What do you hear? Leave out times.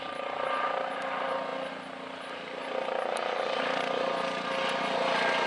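Airbus H135 (Eurocopter EC135) helicopter on approach to land, its rotor beat and the whine of its Fenestron ducted tail fan.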